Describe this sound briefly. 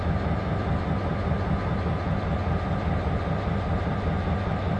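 Diesel freight train running: an EMD GP38-3 locomotive's engine with a steady low throb and a faint steady tone above it.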